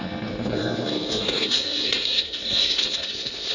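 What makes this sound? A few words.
explosion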